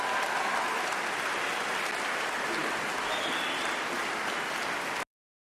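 Audience applauding steadily, cut off abruptly about five seconds in.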